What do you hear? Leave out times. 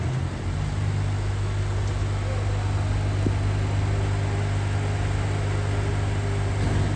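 BYD electric garbage truck giving off a steady low hum.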